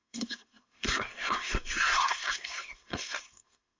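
Cardboard box and its packing foam being opened and handled: a couple of light taps, then about two seconds of dense rustling and scraping that thins out into a few clicks.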